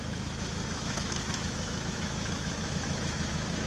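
Off-road 4x4's engine running steadily at low revs as the vehicle crawls over a muddy slope.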